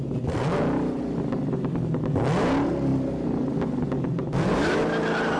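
Loud car engine revving hard, its pitch climbing and dropping several times.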